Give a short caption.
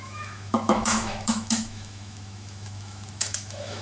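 Eggs being cracked open by hand over a plastic bowl.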